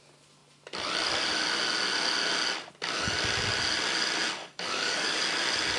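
Small food processor pulsing, its motor whirring with a whine in four bursts of under two seconds each, split by short breaks, as it churns frozen pineapple and yogurt into a slush. It starts about half a second in.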